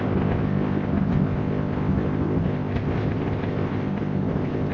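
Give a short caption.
Propeller aircraft engines droning steadily in flight, an even, unbroken hum.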